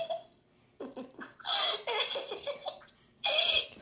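A child giggling in several short, breathy bursts.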